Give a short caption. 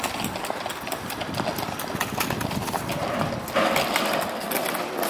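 Footsteps on stone paving: a steady walking pace of hard shoe strikes.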